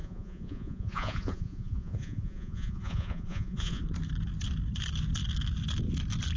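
Small splashes, drips and scrapes of water and a wet fish being handled aboard a kayak over a steady low rumble. The clicks and ticks grow denser from about a third of the way in. A faint steady high hiss joins about halfway through.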